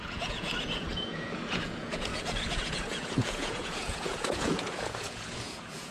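A hooked smallmouth bass being reeled in on a baitcasting reel and landed: reel cranking, water splashing and handling noise, with scattered short clicks and knocks.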